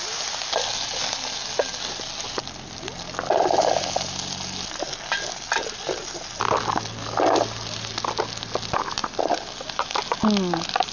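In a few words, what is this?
frying food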